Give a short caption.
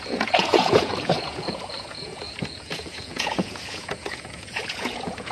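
Irregular knocks, splashes and rustling from a small wooden boat nosing into waterside brush while a fisherman at the bow works bamboo fishing poles.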